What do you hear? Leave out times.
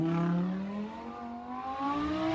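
Audi R8's V10 engine accelerating hard.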